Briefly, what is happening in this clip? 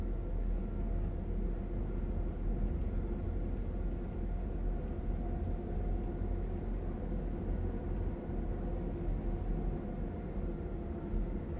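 Docklands Light Railway train running at speed, heard from inside the front of the car.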